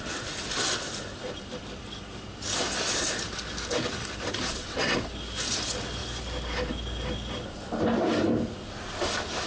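Irregular handling sounds of a small locomotive cylinder being worked over a piston held in a lathe chuck, the chuck turned by hand: scuffs, rubbing and gloved-hand rustle, with the loudest scuff about eight seconds in.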